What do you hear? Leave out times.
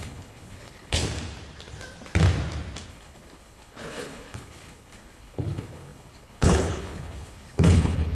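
Bodies hitting tatami mats in aikido throws and breakfalls: about seven thuds and slaps.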